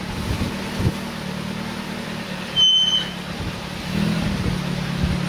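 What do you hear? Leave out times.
1931 Swift Crusader's engine running as the car drives off and comes back, its pitch shifting in steps a few times.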